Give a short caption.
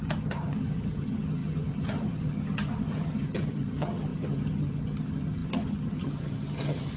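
Braised dried pollock being stirred in a large wok with a plastic spatula: scattered sharp clacks of the spatula against the pan over a steady low hum from the gas range.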